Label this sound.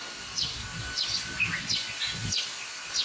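birds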